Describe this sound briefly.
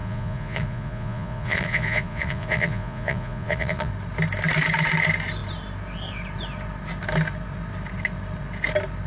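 Great tit moving about inside a wooden nest box while building its nest: bursts of scratching and rustling as its claws scrape the box and it works the nest material.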